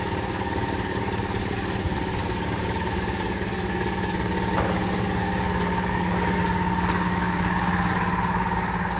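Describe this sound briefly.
A 1989 Honda CRX Si's four-cylinder engine idling steadily.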